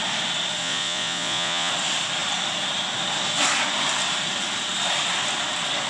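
Steady hiss of background noise in the aquarium hall, with one brief scuff about three seconds in.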